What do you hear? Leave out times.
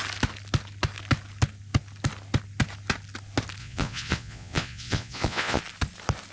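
Dry clay lumps poured out of a sack onto a plastic sheet.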